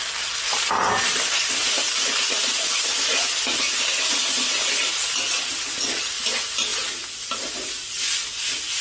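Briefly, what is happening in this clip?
Rice vermicelli and marinated pork stir-frying in a hot wok: a steady sizzle with constant scraping as the noodles are stirred and tossed, and a couple of louder knocks against the pan.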